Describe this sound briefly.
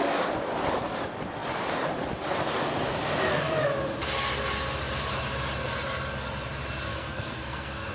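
Passenger-train air horns.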